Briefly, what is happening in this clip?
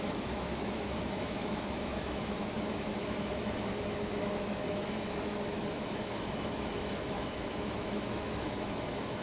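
Steady machine hum of a running electro-galvanized wire production line, with faint steady tones over an even noise.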